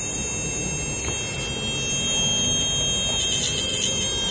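Steady electrical buzz from a self-switching circuit of 12 V automotive relays driving a toroidal transformer, with thin high-pitched whines above it and a few faint ticks near the end.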